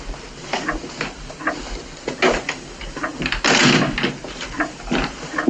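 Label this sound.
ladder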